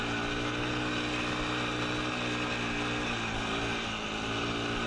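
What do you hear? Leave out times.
Yamaha Breeze 125 quad's single-cylinder four-stroke engine running while being ridden.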